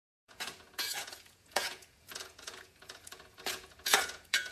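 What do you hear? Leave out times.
Metal spoon stirring vegetable stew in a large metal pot, clinking and scraping against the pot's sides and bottom in a quick, irregular run of knocks.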